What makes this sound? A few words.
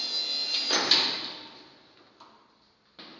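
stair climber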